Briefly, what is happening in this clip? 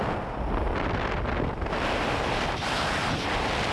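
Steady, loud wind rushing over a helmet-mounted camera's microphone during descent under an open parachute, with the hiss thinning briefly a few times.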